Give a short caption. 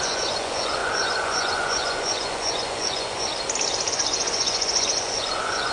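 Several birds singing over a steady background hiss: rapid high trills repeat through most of it, and a run of notes falling in pitch.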